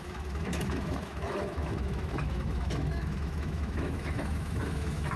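Hydraulic excavator's diesel engine running steadily, with sharp metallic clanks about a second in and again near three seconds, and lighter knocks between.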